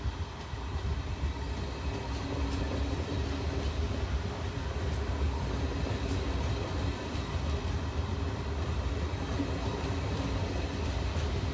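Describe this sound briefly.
Passenger train coaches rolling past on the rails: a steady low rumble with wheel clicks.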